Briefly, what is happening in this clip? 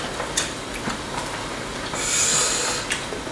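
Hot pot eating sounds: scattered light clicks of chopsticks against ceramic bowls.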